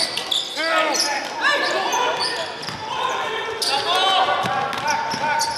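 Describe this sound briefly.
Live basketball game sound in a gym: the ball bouncing on a hardwood floor and sneakers squeaking in short sharp chirps as players cut, with the room echoing.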